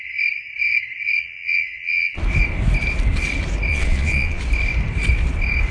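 Cricket chirping: a steady high-pitched trill pulsing a little over twice a second. About two seconds in, a low rumbling noise joins it.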